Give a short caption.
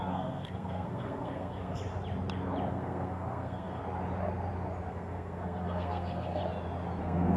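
Steady low hum of vehicle traffic.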